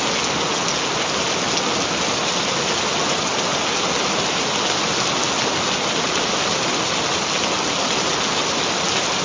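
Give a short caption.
Steady heavy rain falling on ground and foliage, a dense even hiss with fine scattered drop patter.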